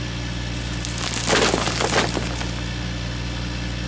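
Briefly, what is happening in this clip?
Radio-controlled excavator loading gravel into a toy dump truck: a steady low engine-like hum runs throughout.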